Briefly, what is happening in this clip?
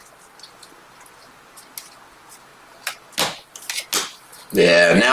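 Trading cards being flipped through by hand: faint soft flicks of card stock over a low room hiss.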